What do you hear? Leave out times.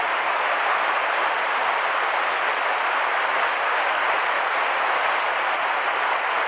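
Steady rush of a small, rocky mountain stream's running water.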